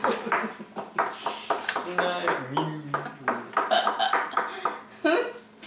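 People laughing and talking indistinctly around a table, with small knocks and clicks among the voices.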